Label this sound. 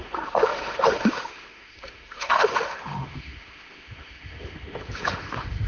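water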